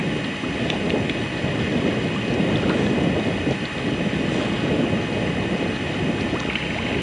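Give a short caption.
Wind buffeting the microphone: a low, gusty rumble of noise that rises and falls unevenly.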